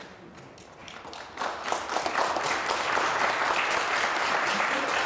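Audience applause: scattered claps at first, swelling about one and a half seconds in to dense, steady clapping.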